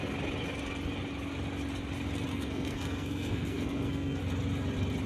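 A vehicle's engine running steadily while driving, heard from inside the cabin, with a constant hum over low rumble.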